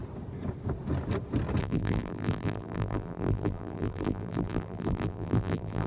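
Rotating car wash brushes with soft Shine Mitt strips, on a Belanger SpinLite, slapping rapidly and irregularly against the windshield and body, heard from inside the car. The slapping starts about half a second in and grows louder, over a steady low rumble.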